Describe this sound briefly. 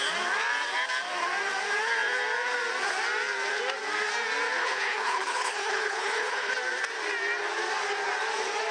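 Several crosscarts of the up-to-600 cc class racing together on a dirt track, their high-revving engines overlapping in a steady loud din, each engine's pitch rising and falling continuously as the drivers work the throttle.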